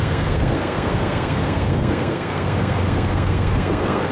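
Wind buffeting the microphone, a steady low rumbling noise, with a faint low steady hum underneath.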